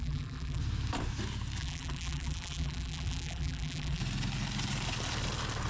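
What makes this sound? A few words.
truck engine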